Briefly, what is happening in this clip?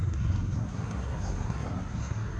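Domestic cat purring close to the microphone as it is stroked.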